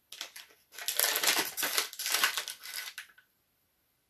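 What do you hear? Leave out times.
Plastic wrapper of a dog dental chew being crinkled and torn open. A few short rustles come first.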